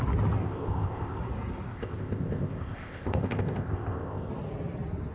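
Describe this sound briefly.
Road traffic passing close by, several cars swelling past one after another.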